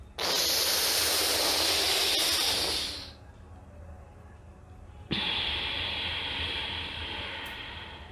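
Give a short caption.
A woman drawing a long, loud hissing breath in through clenched teeth, the cooling pranayama breath of sheetali/sitkari.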